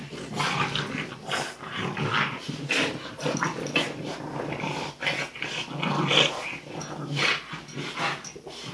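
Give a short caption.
Two French Bulldog puppies growling on and off in play as they tussle and tug at a toy together.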